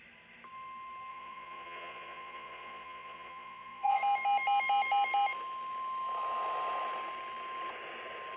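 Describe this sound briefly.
NOAA Weather Radio's steady 1050 Hz warning alarm tone sounding through a Midland weather radio's speaker over radio hiss, announcing a severe thunderstorm warning.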